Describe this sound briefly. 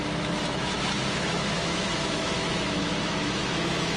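Hyundai tracked excavator's diesel engine running steadily as it digs and swings its bucket among shoreline rocks.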